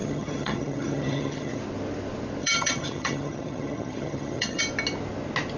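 A metal spoon and fork clinking against china plates and each other as sausage slices are lifted and laid out: a few sharp clinks in small clusters, about two and a half seconds in and again about four and a half seconds in.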